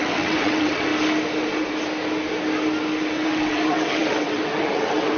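Jet engines of an Air China Airbus A330-300 descending on final approach: a steady rushing noise with a steady low hum tone.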